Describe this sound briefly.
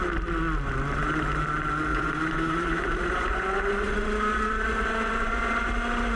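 Racing kart engine at race speed, heard from on board.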